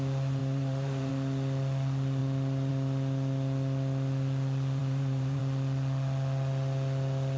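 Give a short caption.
OV-10 Bronco's Garrett T76 turboprop engine running on the ground with its cowling open.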